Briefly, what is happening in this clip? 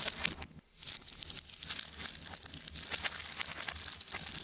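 Hundreds of 10 mm neodymium magnet balls clicking and rattling as they are handled and snap against one another in a continuous dense clatter, with a few short pauses.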